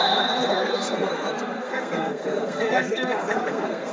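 Several people talking at once, an overlapping chatter of voices in a large sports hall.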